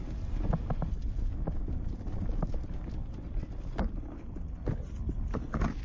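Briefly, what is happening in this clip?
Wind buffeting the microphone of a camera on an electric trail bike riding over a dirt track, with scattered clicks and knocks from the bike rattling over the rough ground.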